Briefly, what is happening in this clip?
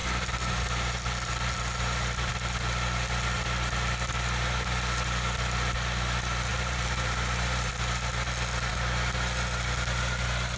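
Stick-welding arc crackling and hissing as an electrode is run on a steel wagon axle bracket.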